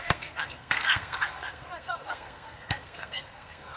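Beach volleyballs being struck by players' hands and forearms, giving four sharp slaps spread across a few seconds; the loudest comes about a second in.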